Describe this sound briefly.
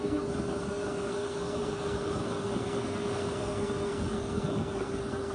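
Electric motorbike running on Makita power-tool batteries, riding at a steady speed: its motor gives a steady whine that holds one pitch, over continuous wind and road rumble.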